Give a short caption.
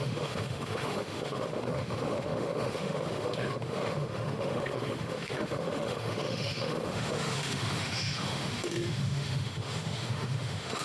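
A pot of broth simmering steadily, with chopsticks now and then clicking against the metal pot.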